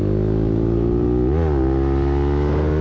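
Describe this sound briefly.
Bajaj Pulsar 200NS single-cylinder engine running through an aftermarket Akrapovic exhaust while riding.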